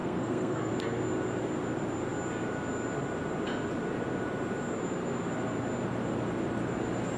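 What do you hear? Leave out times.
Steady rushing machine noise at an even level, with a thin, high-pitched steady whine over it.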